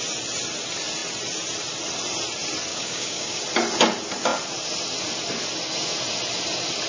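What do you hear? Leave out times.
Butter and pancake batter sizzling in a hot frying pan.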